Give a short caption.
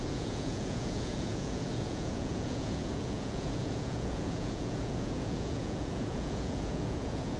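Steady rushing wind buffeting the camera microphone, loud and even throughout, with no distinct events.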